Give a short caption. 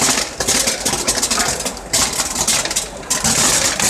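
TAIHO optical colour sorter running with plastic flakes pouring down its chute and rattling into a plastic bin.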